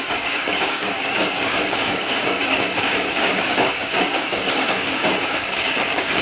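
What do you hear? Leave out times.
Electric hand mixer running steadily, its beaters whisking flour into sponge-cake batter of whipped eggs and sugar, a continuous motor whine with a rattling of the beaters in the bowl.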